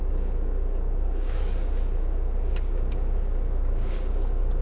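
Semi truck's diesel engine idling with a steady low hum, heard from inside the cab. Automatic truck-wash spray briefly hisses against the windshield about one and a half seconds in and again about four seconds in, as the soap goes on.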